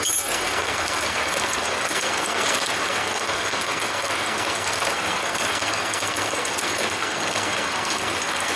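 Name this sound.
dirt bike wheel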